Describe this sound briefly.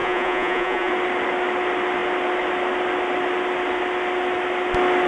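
Steady hiss with a low two-tone electrical hum: the noise floor of a live nest camera's audio feed.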